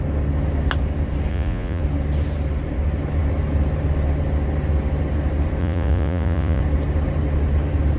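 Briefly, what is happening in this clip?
Diesel truck engine idling, a steady low drone.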